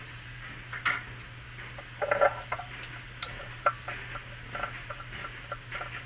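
Scattered soft clicks and ticks, irregular and a few at a time, from a kitten licking liquid vitamins off a countertop while a plastic oral syringe is filled from a small bottle and held out to it. A faint steady hum runs underneath.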